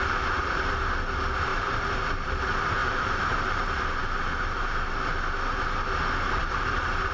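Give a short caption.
Motorcycle cruising at a steady speed: a constant engine drone with wind and road noise rushing over the microphone, unchanging throughout.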